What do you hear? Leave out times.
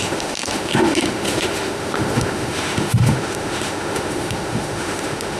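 Scattered light metallic clicks and taps as a brass Lockwood padlock's steel shackle is fiddled back into its body while the small release pin is held down with a pushpin.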